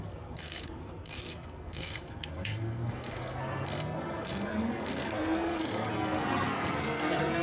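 Ratchet wrench clicking in short repeated bursts as it turns the 10 mm camshaft cap bolts on a KA24DE cylinder head. From about three seconds in, a car doing a burnout joins in: its engine revs up, rising in pitch, and holds high to the end.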